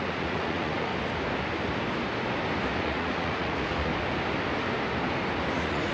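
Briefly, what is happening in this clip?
Niagara Falls: a huge waterfall's water pouring down in a steady, unbroken rush that holds an even level throughout.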